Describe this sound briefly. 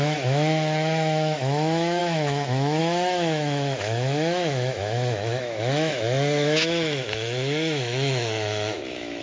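Chainsaw running hard, as in cutting wood.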